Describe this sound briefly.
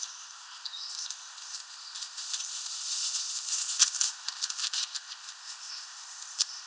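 European starlings feeding at a bird feeder: frequent light taps and scratches of bills and feet on the feeder.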